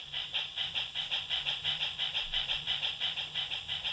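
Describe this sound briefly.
Recorded steam-locomotive chuffs played by an ESU LokSound 3.5 sound decoder through a small capsule speaker in a Regner 'Kathi' garden-railway steam loco model.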